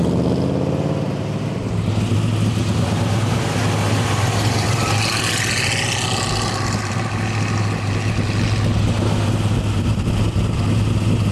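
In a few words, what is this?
car engine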